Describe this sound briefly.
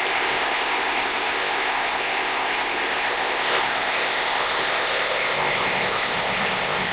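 Champion magnetic drill's motor running an annular cutter through thick steel with a steady high whine.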